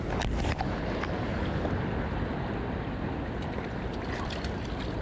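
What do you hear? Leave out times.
Shallow river water running over stones.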